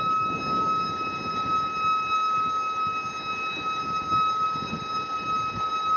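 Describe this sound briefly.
A vehicle horn sounding continuously on one steady high note, stuck on, over a rushing noise that swells and fades.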